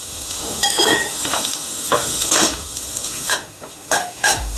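Whole spices (fennel seeds, cinnamon, cloves, star anise) frying in hot oil in a stainless steel kadai with a faint sizzle. A metal spoon stirs them, clinking and scraping on the pan several times.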